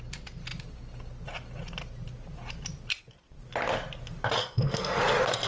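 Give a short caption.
Snatoms magnetic plastic atom balls clicking together and tapping on a wooden table.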